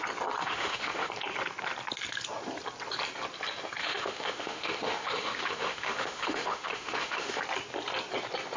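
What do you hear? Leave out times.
Close-miked eating: wet chewing and mouth sounds from a mouthful of budae-jjigae with ramen noodles and soybean-sprout bulgogi, steady throughout.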